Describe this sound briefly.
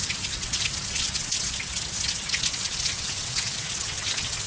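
Steady spring rain, an even hiss with many individual drops striking close by.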